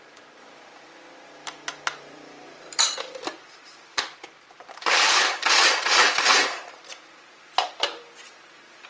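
Plastic parts of a food processor being handled and fitted together, with a few sharp clicks and a loud stretch of plastic rubbing and scraping about halfway through. The motor is not running.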